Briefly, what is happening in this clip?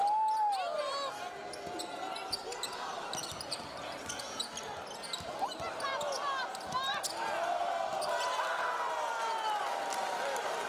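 Live basketball game sound in a gym: a basketball bouncing on the hardwood floor amid players' and spectators' voices calling out.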